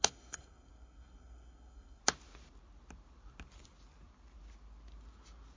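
Craft knife cutting through the end of a plasticard (styrene sheet) strip: two sharp clicks about two seconds apart as the blade snaps through the plastic, followed by a few fainter ticks.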